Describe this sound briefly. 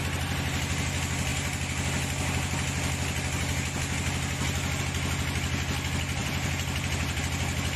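Band sawmill running steadily as its blade rips lengthwise through a log: a constant machine hum under the hiss of the blade cutting wood.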